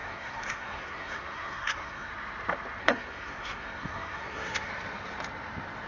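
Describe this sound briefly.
Car door and handling noises: scattered clicks and knocks over a steady background.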